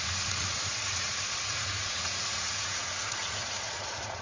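A hot pan of fish bones, onions and tomato frying in oil, sizzling steadily over a low hum. Near the end the sizzle dies down as fish stock is poured in.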